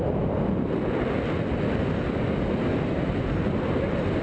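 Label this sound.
wind noise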